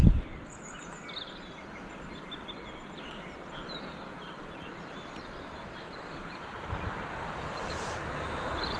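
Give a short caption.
Small birds chirping over a steady outdoor hiss.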